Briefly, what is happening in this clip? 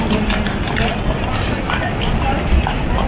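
Busy airport check-in hall ambience: a steady low rumble under the indistinct chatter of the crowd, with irregular clacks of footsteps and rolling suitcases on the hard floor.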